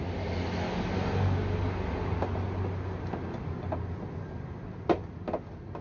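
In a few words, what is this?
hand tool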